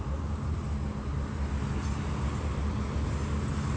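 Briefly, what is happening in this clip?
Diesel-hauled Kansas City Southern freight train passing close by: a steady low rumble of locomotive engines and wheels.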